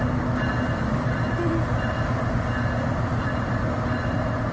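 CSX freight train's diesel locomotive running on the track, a loud steady rumble with a low engine drone.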